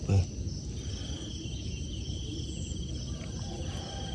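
Insects chirring steadily in a continuous high, finely pulsing trill. A brief voice sound about half a second in.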